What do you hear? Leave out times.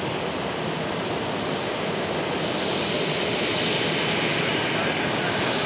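Boeing 737-300 jet engines running at taxi power, a steady rush with a high whine that slowly grows louder as the airliner taxis closer.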